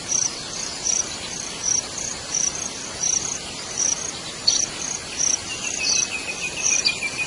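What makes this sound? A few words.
cricket, bird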